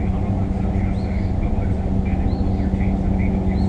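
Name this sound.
birds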